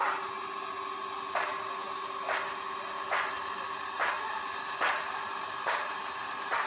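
Electric monoblock water pump running steadily, pumping pond water out through its delivery hose, with a steady hum. A short sharp tick recurs at an even pace, a little more than once a second.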